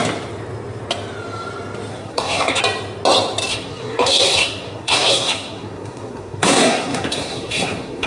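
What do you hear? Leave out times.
Metal spatula scraping and knocking against a metal wok as stir-fried water spinach is scooped out into a bowl, in irregular scrapes and clanks.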